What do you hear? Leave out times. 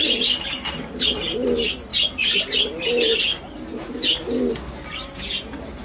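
Pigeons cooing over and over, with small cage birds chirping rapidly on top.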